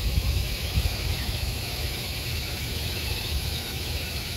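Outdoor background: a steady high hiss with a low, unsteady rumble of wind on the microphone.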